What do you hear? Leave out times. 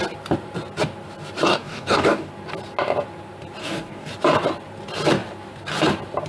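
Kitchen knife cutting raw sweet potato into small cubes on a wooden cutting board.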